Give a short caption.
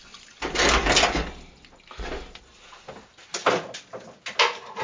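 Irregular handling noises: a series of knocks, clunks and rustles.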